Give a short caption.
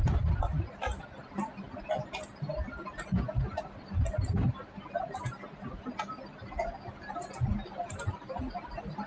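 Computer mouse clicking irregularly, short sharp clicks with a few duller low knocks among them.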